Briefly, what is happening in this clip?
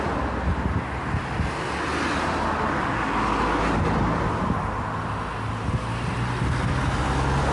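Road traffic: several cars passing by one after another, each rising and fading, over a low engine hum.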